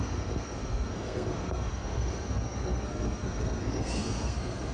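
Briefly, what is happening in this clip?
R68-series New York subway car running along the track, heard from inside the front of the train: a continuous rumble of wheels on rail.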